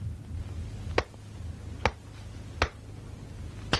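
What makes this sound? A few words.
hand slaps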